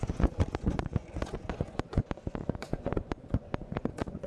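Skateboard wheels rolling over pavement joints: a quick, uneven run of sharp clacks, several a second.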